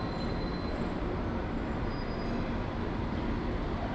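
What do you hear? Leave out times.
Denver airport people-mover train pulling into the station behind the platform screen doors, giving a steady running noise as it slows.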